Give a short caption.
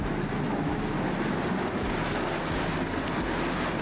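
Wheel loader's diesel engine running steadily under load as it works through demolition rubble, with a whine that rises and falls.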